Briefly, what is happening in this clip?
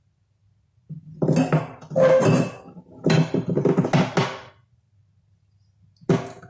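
A stainless-steel saucepan and a glass bowl clinking and knocking against a gas stove's grate and glass top as the pan is lifted off the burner and the bowl is set in place.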